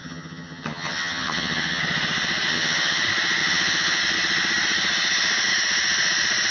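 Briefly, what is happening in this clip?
Steam mop's pump giving a low, rapidly pulsing buzz.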